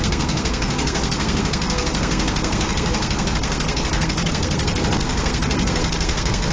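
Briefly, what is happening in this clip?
Motor boat's engine running steadily and loudly, a fast even chugging under a rushing haze of noise.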